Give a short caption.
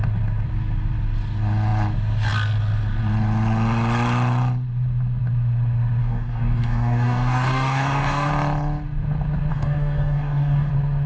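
Car engine accelerating hard and lifting off again and again, its note climbing and dropping, with a harsher, louder rasp on each of about five pulls.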